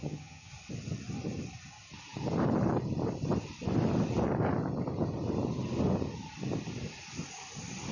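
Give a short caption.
Strong cyclone wind buffeting the microphone over breaking surf, a rushing noise that swells and drops in uneven gusts.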